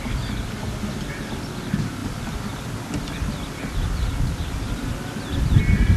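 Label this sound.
birds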